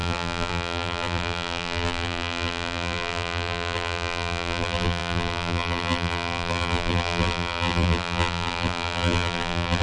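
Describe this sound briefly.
Suzuki V-Strom 650 XT's V-twin engine running at a steady cruise under wind and road noise.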